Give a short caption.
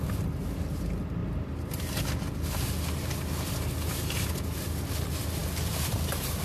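Steady low hum inside a car cabin with the engine running.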